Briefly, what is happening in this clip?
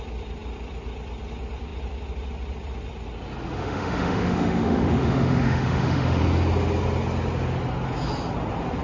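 A motor vehicle going past.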